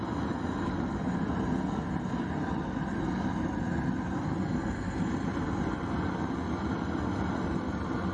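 LPG burner torch, fed from a 3 kg gas cylinder, burning with a loud, steady rushing noise as its flame is played over a steel bicycle frame to burn the paint off.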